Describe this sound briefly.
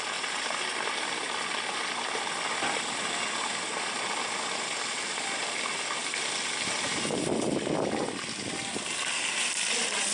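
Steady rush of water from a running garden hose.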